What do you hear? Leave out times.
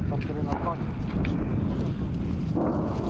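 Wind buffeting the camera microphone: a steady, heavy low rumble, with brief snatches of voices in between.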